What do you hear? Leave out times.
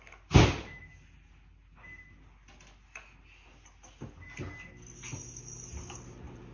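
Wooden toddler toys knocking and clacking as a toddler handles them.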